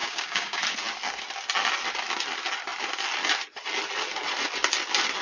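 Inflated latex modelling balloons (an orange 260) squeezed and twisted by hand, the bubbles rubbing against each other in a continuous crinkly rub, with a brief break about three and a half seconds in.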